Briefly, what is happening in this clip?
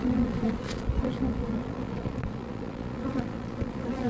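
A swarm of Russian honey bees buzzing around their hive box, a steady hum.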